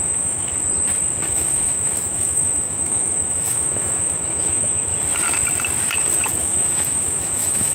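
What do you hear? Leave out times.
Insects chirring in a steady, high-pitched drone, with a few scattered light clicks.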